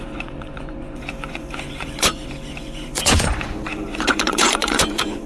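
Shots from an HFC VSR-11S spring-powered bolt-action airsoft sniper rifle, heard as sharp snaps. A loud one comes about one and a half seconds in and another about a second later. Then there is a quick run of clicks and snaps, with a second loud snap near the end.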